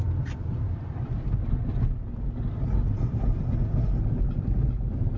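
Car driving along a snow-covered street, heard from inside the cabin: a steady low rumble of engine and tyres, with a single click about half a second in.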